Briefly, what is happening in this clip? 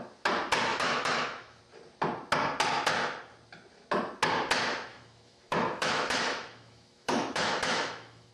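Bench chisel being struck into a hardwood board in quick bursts of three to five sharp blows, chopping out the waste of a half-blind dovetail socket.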